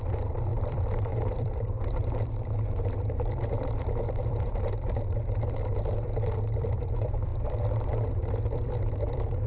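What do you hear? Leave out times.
Steady rumble and rattle of riding down a rough gravel track, with wind buffeting the action camera's microphone.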